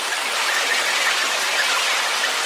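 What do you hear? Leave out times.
Steady rushing of a forest river or stream.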